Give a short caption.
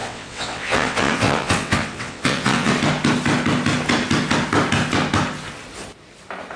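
Gloved hands patting and slapping mashed cooked soybeans into a meju block on a metal tray and scooping the mash in a steel bowl.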